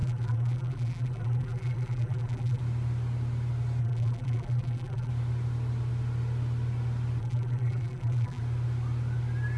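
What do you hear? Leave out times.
Steady low hum of a medical linear accelerator and its treatment room during a whole brain radiation session.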